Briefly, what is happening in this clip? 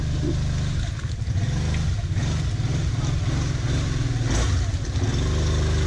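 ATV (quad bike) engine running hard and revving unevenly as the quad pulls through a deep muddy rut.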